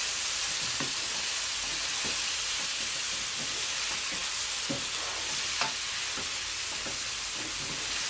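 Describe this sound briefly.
Mushrooms and diced vegetables sizzling as they stir-fry in a non-stick frying pan, a steady hiss.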